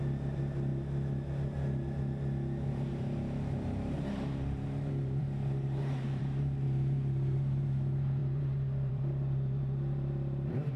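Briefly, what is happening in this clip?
Honda CBR600RR's 599 cc inline-four, breathing through an aftermarket Jardine carbon-fibre exhaust, running at a steady, unchanging speed with no revving.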